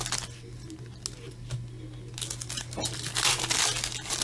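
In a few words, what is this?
card pack wrapper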